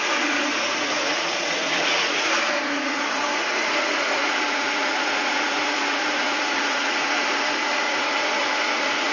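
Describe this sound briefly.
Hoover Turbopower U2198 upright vacuum cleaner running steadily: a constant motor tone over the rush of air.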